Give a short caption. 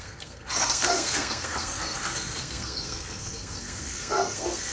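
Losi Mini-T 2.0 brushless 1/18 RC stadium truck driving through long grass and uneven dirt. Its electric motor whines in irregular bursts as the throttle is worked, with short rising sweeps as it speeds up. The tyres and chassis swish through the grass.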